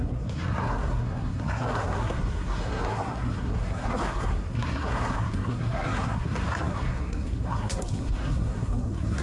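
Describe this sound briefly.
Legs wading through shallow water.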